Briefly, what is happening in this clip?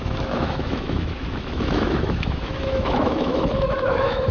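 Wind buffeting the microphone over the rumble and rattle of a mountain bike rolling along a trail.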